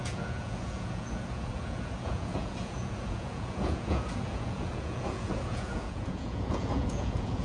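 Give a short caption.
Alpico Kōtsū Kamikōchi Line electric train running, heard from on board: a steady low rumble with wheels clicking over rail joints.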